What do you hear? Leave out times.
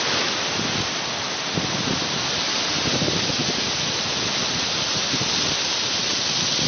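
Heavy sea surf breaking and churning against a rocky shore.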